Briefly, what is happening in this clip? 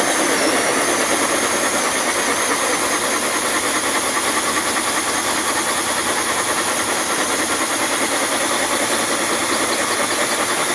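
Hole saw on a power drill cutting through the exterior wall to enlarge a pilot hole.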